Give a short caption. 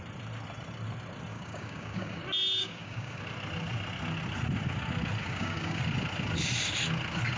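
Sirohi goat kids bleating.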